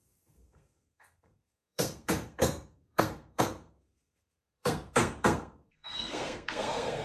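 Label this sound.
hatchet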